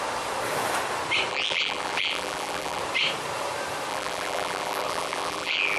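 Barn swallow calling: a quick run of four short, sharp chirps, a single chirp a second later, then near the end a note that drops in pitch and holds briefly.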